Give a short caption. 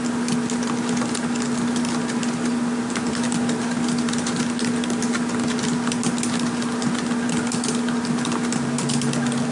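Typing on a keyboard: irregular runs of soft key clicks, with a steady hum underneath.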